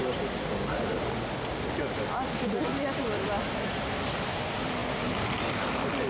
Budapest, Kerepesi út, Hungary - Keleti Railway Station - Interior Acoustics Pt. 02
A soundwalk inside the Keleti Railway Station highlighting the extraordinary architectural acoustics of this massive structure. This recordings were originally taken while waiting for the Budapest --> Belgrade night connection. Recorded using Zoom H2n field recorder using the Mid-Side microhone formation.